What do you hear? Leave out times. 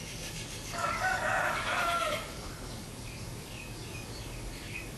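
Rooster crowing.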